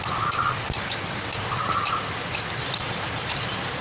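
Bangles on the wrist clicking and clinking irregularly, about a dozen sharp clicks, as a hand rubs ghee into flour in a plastic bowl for samosa dough, over a soft rustle of the flour.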